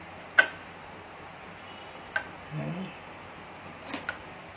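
Glass test tubes being set down on a countertop: a few sharp, separate clinks, the loudest about half a second in.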